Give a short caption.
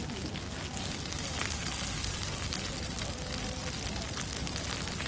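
Cabbage and bean sprouts sizzling on a hot flat iron griddle for yakisoba, a steady hiss with many small pops.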